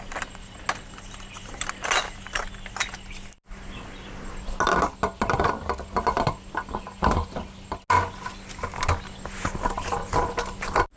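Clinks and clatter of a folding aluminium camping table being unpacked and set up: the metal legs, stand and slatted top knocking against each other in irregular sharp knocks.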